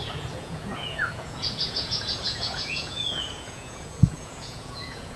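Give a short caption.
Wild birds calling in the mangrove canopy.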